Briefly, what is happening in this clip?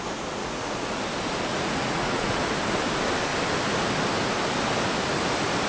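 A river in flood, its fast water rushing in a steady loud wash.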